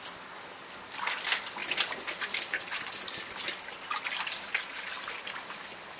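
Water splashing and dripping in a bowl as hands handle conger eels in it, an irregular run of splashes starting about half a second in and thinning out near the end.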